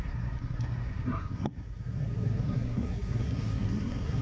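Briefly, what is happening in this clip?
A motor vehicle's engine idling at a steady pitch.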